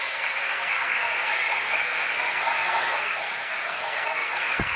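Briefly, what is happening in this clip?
Pink TESCOM high-airflow negative-ion hair dryer running continuously as it is moved over the hair, its rushing air and motor hum swelling and dipping.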